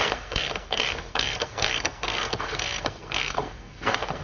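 Socket ratchet clicking in repeated back-and-forth strokes, about two to three a second, as it drives a 3/8-inch lag screw into wood. The strokes ease off briefly near the end.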